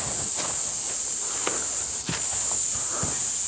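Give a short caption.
Irregular footsteps crunching on a dirt path covered in dry pine needles and leaves, over a steady high hiss.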